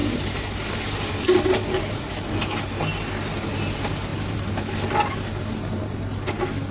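Steady low hum with a few sharp clinks and knocks of kitchen utensils, the loudest about one and a half seconds in and another near the end.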